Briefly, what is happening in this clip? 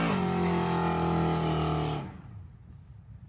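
A string of burnouts cut one after another: car engines revving hard and holding high while the rear tyres spin on the pavement. First a green Dodge Challenger towing a small trailer, later a rusty old Ford pickup. Each clip cuts off abruptly.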